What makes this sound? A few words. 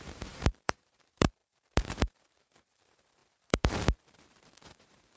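static crackle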